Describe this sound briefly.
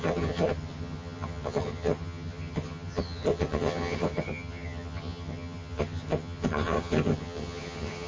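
Honeybees buzzing around an open wooden beehive.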